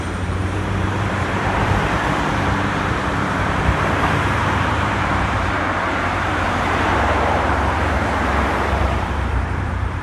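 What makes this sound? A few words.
track machine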